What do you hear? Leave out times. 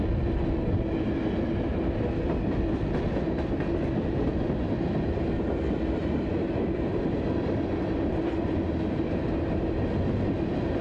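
BNSF freight train's cars rolling steadily past at a grade crossing: a loud, continuous rumble and wheel-on-rail noise with a steady hum running through it.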